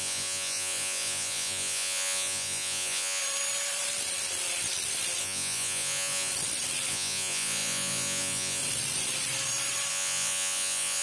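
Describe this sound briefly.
Electric angle grinder running continuously, its disc grinding down an old, pitted steel knife blade: a steady motor whine over a harsh grinding hiss.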